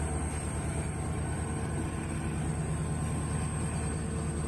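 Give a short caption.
Indian Railways diesel locomotive moving off with a departing passenger train and passing close by. Its engine runs loud and steady: a deep throb with a steady high whine above it.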